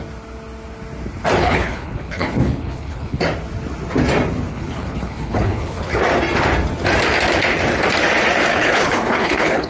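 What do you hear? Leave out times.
Hydraulic scrap metal press working: repeated scraping and grinding of steel on steel with clanks.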